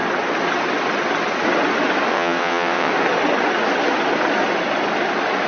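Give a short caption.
Fast-flowing river water rushing as a steady, unbroken hiss.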